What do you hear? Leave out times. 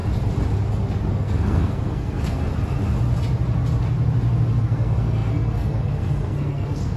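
Volvo B9TL double-decker bus heard from inside: its six-cylinder diesel engine running under way, with road noise.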